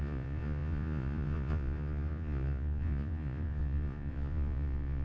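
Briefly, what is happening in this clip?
Small motorcycle engine running at low speed as the bike rolls slowly along, steady throughout.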